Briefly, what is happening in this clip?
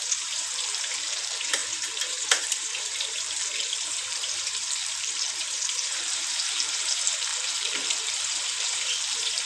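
Spice-marinated fish pieces shallow-frying in hot oil in a non-stick wok: a steady sizzling hiss with scattered crackles and spits, and a few sharp clicks of metal tongs as more pieces go in.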